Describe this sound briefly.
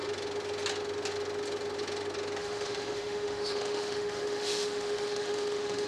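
35 mm film projector mechanism: a few separate clunks.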